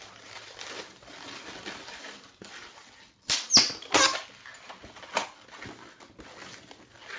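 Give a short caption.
Latex 260 twisting balloons rubbing and squeaking against each other and against hands as they are twisted and pushed together.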